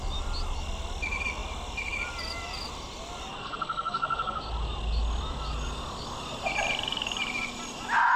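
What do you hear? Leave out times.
Fox calls.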